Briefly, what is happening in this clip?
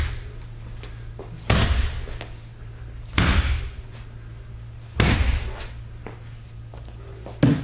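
Wooden bat striking a hanging heavy punching bag.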